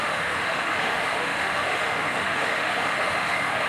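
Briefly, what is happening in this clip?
Truck-mounted compressor borewell drilling rig running at a loud, steady level. Its engine and air compressor drone while compressed air blows water and rock cuttings out of the bore.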